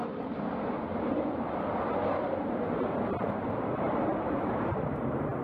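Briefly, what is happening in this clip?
Eurofighter Typhoon fighter jet's twin EJ200 engines making a loud, rumbling jet noise as it flies a display.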